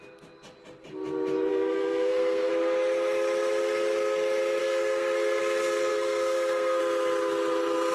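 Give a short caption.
Steam whistle of 1920 Baldwin 0-6-0 switcher No. 3 blowing the grade-crossing signal: two long blasts, one short and a final long one, each sounding a chord of several notes. Before the whistle starts, and faintly in the gaps between blasts, the locomotive's exhaust chuffs in a steady beat.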